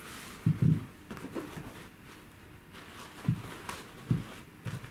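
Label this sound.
paper handling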